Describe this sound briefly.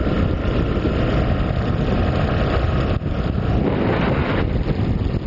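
Steady wind rush buffeting the microphone of a camera on a motorcycle cruising at highway speed, over the bike's engine and tyre noise.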